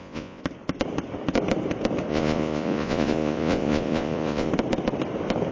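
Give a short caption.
A 500-gram, 34-shot fan-shaped fireworks cake firing.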